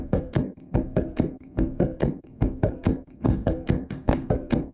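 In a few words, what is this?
table tapping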